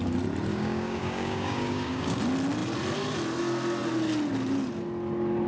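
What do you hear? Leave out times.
Drag-race engines at full throttle in several short clips: a classic Ford Mustang drag car doing a tyre-smoking burnout.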